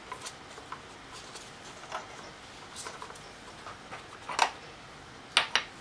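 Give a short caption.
Small screwdriver clicking and scraping on the tiny cover screws of a Fujitsu 2.5-inch SATA hard drive as they are undone, in scattered light clicks.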